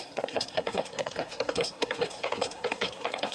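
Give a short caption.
Two coconut half-shells knocked together to imitate a horse's hooves: a quick, even clip-clop of sharp knocks, as of a horse trotting.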